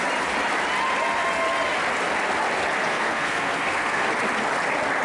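Large audience clapping steadily and loudly at the end of a dance performance.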